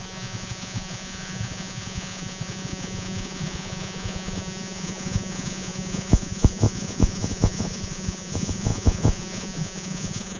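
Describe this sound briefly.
CNC machining centre drilling Hastelloy with a half-inch Kennametal GoDrill at 611 RPM under flood coolant: a steady coolant spray hiss and machine running noise.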